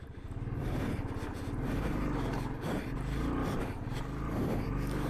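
Royal Enfield Bullet's single-cylinder engine pulling under load up a steep, rough hillside climb. Its pitch rises and falls as the throttle is worked.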